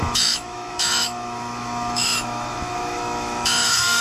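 Electric bench chainsaw-chain grinder running with a steady motor hum, its grinding wheel touching down on a saw-chain cutter tooth four times in short grinding bursts, the last one longest.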